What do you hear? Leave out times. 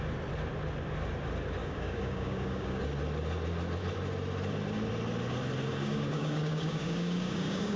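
International Harvester 1066 pulling tractor's straight-piped diesel engine working under load on a pull.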